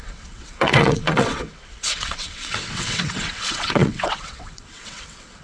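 Knocks and thuds against a canoe, one loud knock about a second in and a few lighter ones after it.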